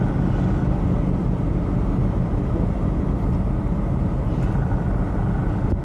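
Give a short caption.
A steady low engine rumble, with indistinct voices over it.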